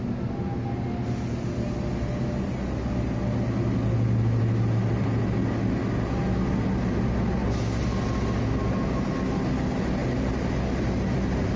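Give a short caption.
Diesel locomotive engine running with a steady low drone as a passenger train rolls in along the platform.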